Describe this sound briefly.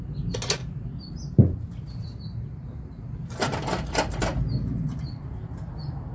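Engine fitted with a four-barrel carburettor running with a low, uneven rumble; the owner goes on to say it doesn't sound good and suspects the spark plug wiring.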